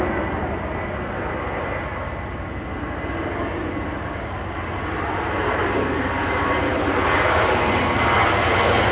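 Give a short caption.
Airbus A320-family twin-engine jet airliner on final approach.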